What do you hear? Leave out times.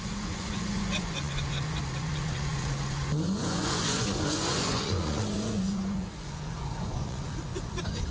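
Dodge Challenger Hellcat Redeye's supercharged 6.2-litre Hemi V8 accelerating hard, heard from inside the cabin. It climbs in pitch again and again as it pulls through the gears.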